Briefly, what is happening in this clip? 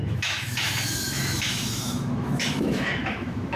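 Metal clanks and clinks as the removed engine, hung by straps from a shop crane's chain, is handled, over a steady low hum.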